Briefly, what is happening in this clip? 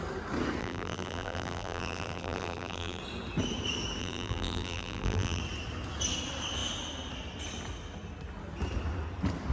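Ambient sound of a large sports hall: scattered sharp knocks and short high squeaks over a low rumble.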